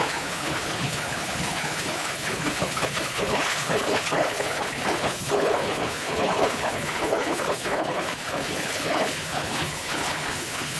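High-pressure water jet from a pressure-washer lance blasting mud off a dump truck's tyre and steel wheel rim. A steady hiss of spray whose tone shifts as the jet moves over the surface.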